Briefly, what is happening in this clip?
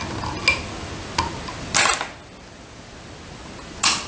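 A handful of short, sharp clicks and taps from small metal fly-tying tools being handled at the vise as the thread is whip-finished at the head of the fly.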